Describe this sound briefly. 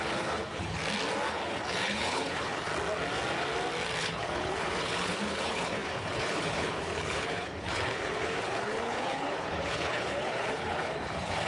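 Several demolition derby cars' engines revving hard at once, their pitches constantly rising and falling as they accelerate into each other.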